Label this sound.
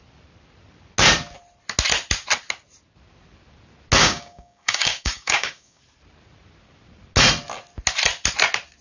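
air rifle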